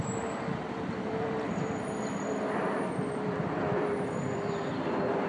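Steady distant engine noise with a faint wavering hum.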